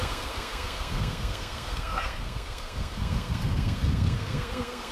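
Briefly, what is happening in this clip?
Honey bee colony buzzing as a slab of the hollow oak limb that holds their nest is pulled open.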